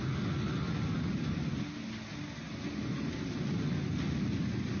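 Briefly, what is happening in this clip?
Heavy rainstorm.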